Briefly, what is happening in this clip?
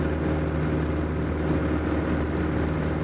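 1946 Piper J-3 Cub's piston engine and propeller droning steadily in flight, heard from inside the small cabin.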